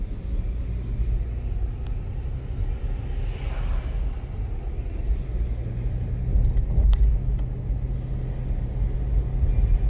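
Steady low rumble of a car's engine and tyres heard from inside the cabin while driving, with a brief hiss swelling about three and a half seconds in. A short knock about seven seconds in is the loudest moment.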